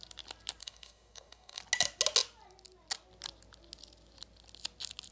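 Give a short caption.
Plastic snack wrapper crinkling and sticky tape being pulled and torn from a tape dispenser.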